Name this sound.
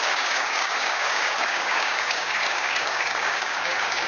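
audience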